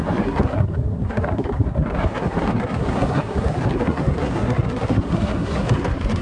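Wind buffeting the microphone from a moving car, a steady low rushing over the hum of the car and road.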